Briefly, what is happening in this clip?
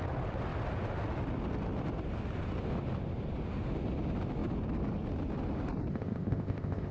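Freefall wind rushing over a helmet-mounted camera's microphone: a loud, steady rush of noise.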